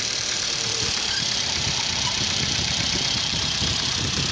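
Mercedes C200's four-cylinder engine running at a steady idle, just started after a thermostat replacement and coolant refill.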